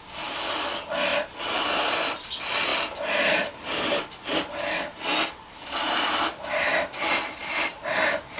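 A person blowing short puffs of breath through pursed lips onto wet acrylic paint to push it across the canvas. The puffs are faint and come one after another, roughly one or two a second.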